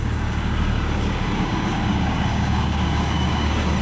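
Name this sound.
tractor engine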